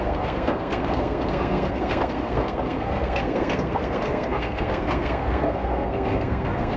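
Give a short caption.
Narrow-gauge passenger train running along the line, heard from a carriage window: a steady rumble of carriage wheels on the rails with scattered clicks.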